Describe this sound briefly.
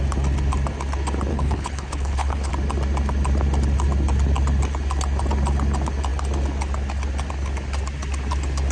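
A gaited horse's hooves clip-clopping on asphalt in rapid, even beats as it moves in a smooth, fast gait. A steady low engine hum runs underneath.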